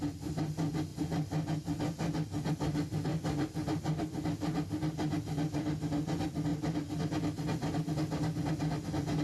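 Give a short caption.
Steam locomotive 378 78 working.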